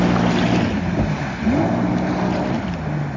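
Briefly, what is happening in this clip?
Jet ski engine running at speed across the water, its pitch rising and falling again and again, over the hiss of spray.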